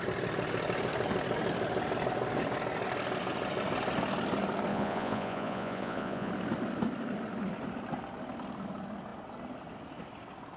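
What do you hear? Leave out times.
Diesel train engine running under power.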